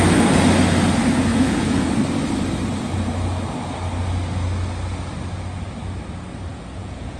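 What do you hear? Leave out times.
Class 156 Sprinter diesel multiple unit pulling out of the station.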